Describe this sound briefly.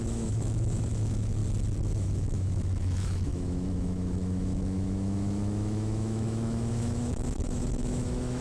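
MV Agusta Brutale 800RR's three-cylinder engine under way. Its pitch climbs and drops back several times with gear changes and throttle, over a steady hiss.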